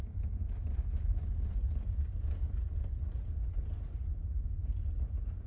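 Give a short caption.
Storm-force wind buffeting the microphone in a heavy, steady rumble, over the rush of a rough sea and a ship's churning wake.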